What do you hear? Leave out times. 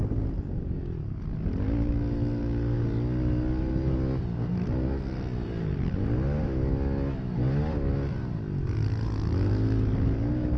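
Honda CRF110F pit bike's small single-cylinder four-stroke engine revving up and falling back over and over as it is ridden through the corners and jumps of a dirt track. A steady rush of noise runs under the engine.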